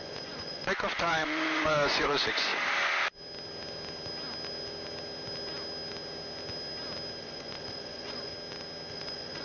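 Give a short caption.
Steady drone of a Cessna 172's engine and propeller at climb power in the cockpit, with a thin high steady whine on top.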